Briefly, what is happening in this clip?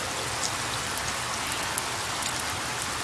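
Steady rain falling, a soft even hiss with scattered drop ticks.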